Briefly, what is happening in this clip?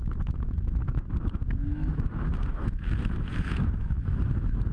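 Jet ski underway: a loud, steady rumble of the engine mixed with wind buffeting the microphone.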